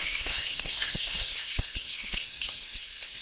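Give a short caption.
Chopped green chillies frying in hot oil: a loud, steady sizzle full of sharp crackles and pops.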